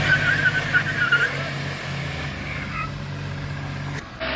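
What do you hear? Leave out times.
A farm tractor's engine and an SUV's engine running hard and steady under load as they pull against each other.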